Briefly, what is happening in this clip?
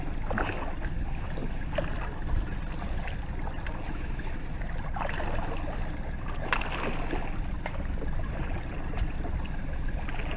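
Small outboard motor running steadily at trolling speed, with water rushing and churning along the boat's hull.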